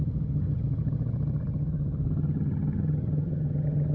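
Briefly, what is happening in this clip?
Yamaha MT-07's 689 cc parallel-twin engine running through a Black Widow aftermarket exhaust with its dB-killer baffle fitted, heard from the rider's seat while riding at low speed.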